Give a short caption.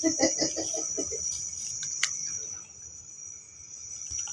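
A cat crunching dry kibble, heard as scattered soft crunches, over a steady high-pitched cricket trill.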